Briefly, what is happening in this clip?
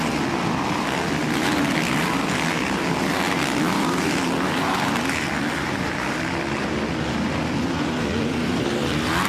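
Off-road dirt bike engines revving unevenly.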